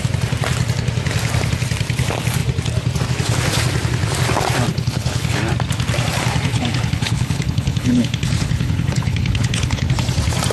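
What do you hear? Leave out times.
A small engine runs steadily as a low, fast-pulsing drone. Over it come scattered clicks and rustles of wet water hyacinth and catfish being handled.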